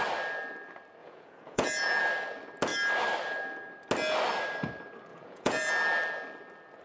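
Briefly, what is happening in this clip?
Five shots from a Taurus 85 Ultra Lite five-shot .38 Special revolver firing +P loads, each answered by the ringing clang of a hit steel target.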